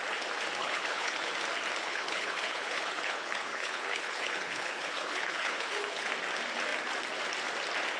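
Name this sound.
applause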